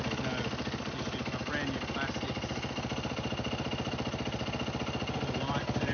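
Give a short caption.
Yamaha WR450F single-cylinder four-stroke engine idling steadily.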